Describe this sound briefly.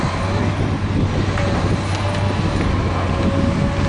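Tigercat 880 logger working: its diesel engine and hydraulics run steadily with a whine that rises and falls as the boom and grapple swing logs, with a few sharp knocks.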